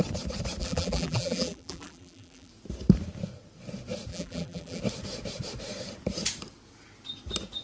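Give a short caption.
Rapid back-and-forth rubbing of a printed circuit board with a cloth, wiping dark flux residue off around freshly soldered connector pins.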